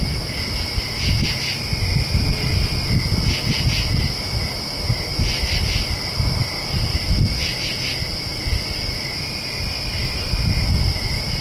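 Night insects chirping in a steady high chorus, with louder pulsing bursts about every two seconds, over an uneven low rumble of wind on the microphone.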